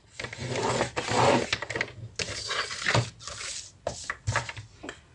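Red cardstock being turned, slid across a paper trimmer's base and scored with the trimmer's scoring blade: soft scraping strokes, with a sharper click about two and a half seconds in and a few light clicks near the end.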